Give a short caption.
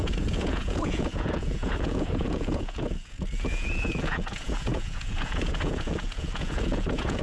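Mountain bike descending a rough dirt singletrack at speed: heavy wind rumble on the helmet-camera microphone, with constant rattling and knocking from the bike and tyres over bumps.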